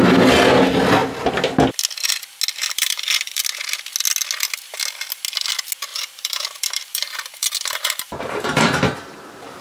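Metal chassis of a Luxman R-5030 receiver being turned over and slid on a wooden tabletop, then a screwdriver undoing the bottom-cover screws with many quick light ticks and scrapes. A short burst of handling noise near the end as the bottom cover is lifted.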